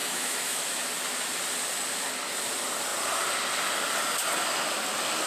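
Steady hiss of traffic on wet asphalt as a Marcopolo Torino city bus on a Volkswagen 17.260 OD chassis drives past close by and turns, its tyres on the wet road, with a faint whine between about three and five seconds in.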